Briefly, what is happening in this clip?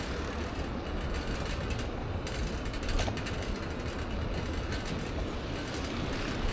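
A city bicycle with a front wire basket being ridden over asphalt: the basket and frame rattle and click steadily, under a low rumble of wind on the microphone.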